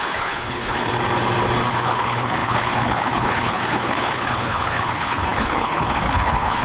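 Lionel O gauge Southern Crescent train running past on three-rail track: a steady whir and rumble of wheels and motor, with a low hum that fades out about five seconds in.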